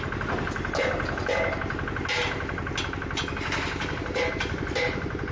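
A machine engine runs steadily while sharp metallic clanks ring out at uneven intervals, roughly once a second, with about nine in all.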